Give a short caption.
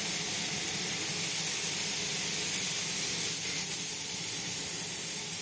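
Compressed-air gravity-feed spray gun hissing steadily as it atomises paint onto a car panel, easing off briefly a few times between passes, over a low steady hum.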